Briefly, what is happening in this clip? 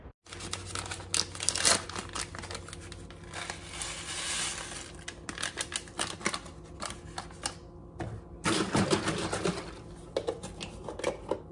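Kitchen handling sounds: clicks and rustles of a food packet and a bowl, and oat milk poured over rolled oats, with stretches of running water.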